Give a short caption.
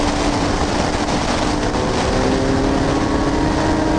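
Sport motorcycle engine under way at highway speed with heavy wind rush.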